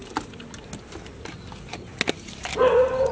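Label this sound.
animal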